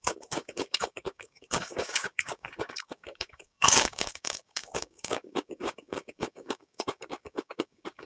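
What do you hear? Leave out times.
A person chewing crispy boneless fried chicken with a powdered-seasoning coating: a dense, continuous run of small crunches as the crust breaks between the teeth.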